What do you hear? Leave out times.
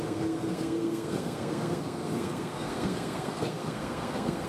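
ВЛ10 (VL10) electric locomotive running light past on the adjacent track.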